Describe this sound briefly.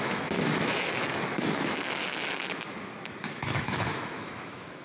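Aerial fireworks display: shells bursting with loud bangs and crackling.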